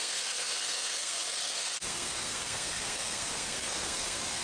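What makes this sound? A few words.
belt grinder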